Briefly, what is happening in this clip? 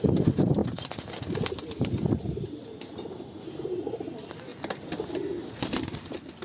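Pigeons cooing over and over, low and rounded.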